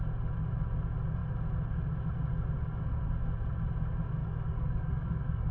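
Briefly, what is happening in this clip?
Ford Bronco engine idling steadily, heard through the vehicle's hood.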